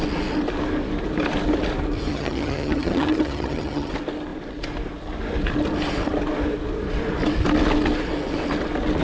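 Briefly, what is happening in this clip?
Mountain bike ridden along a dirt trail: tyres rolling and the bike rattling and clicking over bumps, with a steady hum underneath.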